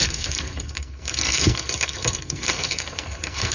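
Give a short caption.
Clear plastic sheeting over a camper window being pulled off and handled, crinkling and tearing in irregular rustles, with a couple of dull knocks.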